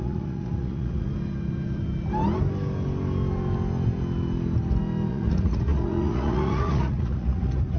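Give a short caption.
Supercharged 6.2-litre Hemi V8 of a Dodge Hellcat heard from inside the cabin on the move, with a steady low rumble.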